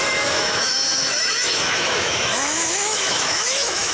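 Radio-controlled model buggy's motor whining, its pitch rising and falling over and over as the car speeds up and eases off.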